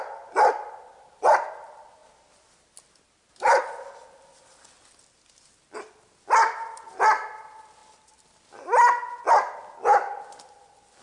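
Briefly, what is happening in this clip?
Hunting dog barking in repeated bouts of two to four barks with short pauses between, baying at a sable it has treed.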